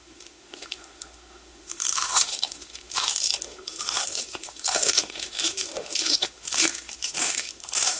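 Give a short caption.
Close-miked chewing of stir-fried shrimp and vegetables.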